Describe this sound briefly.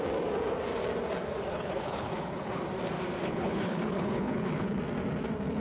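Jet engine noise from a formation of military jets flying past overhead.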